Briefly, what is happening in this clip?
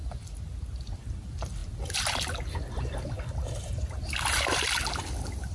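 Bare feet and hands in shallow muddy water, splashing and sloshing in short irregular bursts, with a steady low rumble underneath.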